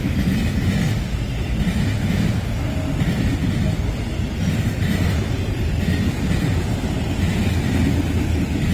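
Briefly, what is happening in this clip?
A train rolling past: a steady heavy rumble with a rhythmic clickety-clack of wheels over rail joints.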